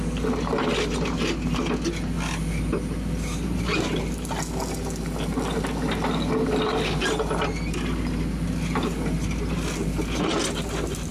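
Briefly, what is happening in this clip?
Cat 434E backhoe loader's diesel engine running steadily while its rear bucket digs into rubble. Repeated clanks and scrapes come from the steel bucket striking and dragging curbstones and broken concrete.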